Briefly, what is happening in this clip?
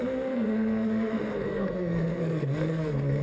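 Rally car engine heard from inside the cockpit, loud throughout.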